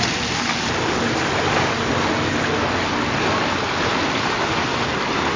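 Steady rushing water at a canal lock, with a faint low steady hum underneath.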